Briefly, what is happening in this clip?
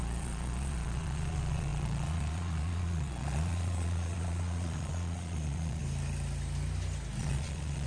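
The 23 hp engine of a two-pump Chinese mini skid steer running steadily, just after a hard start in freezing cold, with a few light knocks now and then.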